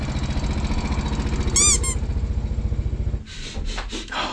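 A delivery motorcycle's engine running with an even pulsing beat, a short high squeak of three quick chirps about a second in. It stops about three seconds in, leaving a few soft clicks and rustles.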